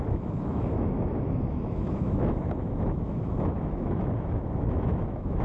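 Wind rushing over a camera microphone carried on a road bicycle riding at speed: a steady, low, unbroken rumble that wavers slightly.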